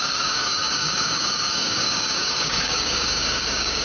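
Large band saw running and cutting through a wooden board, a steady machine noise with a deeper hum joining about two and a half seconds in.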